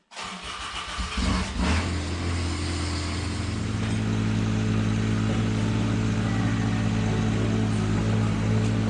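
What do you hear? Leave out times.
Ventrac 4500Z tractor's engine starting.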